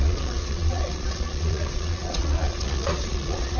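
Onion rings frying in hot oil in a pan, a steady sizzle, as they are lifted out with a metal fork. A single sharp click about three-quarters of the way through.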